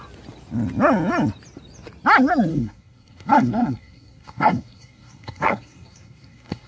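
Dogs barking and yelping while play-fighting among themselves: about five separate calls, roughly a second apart.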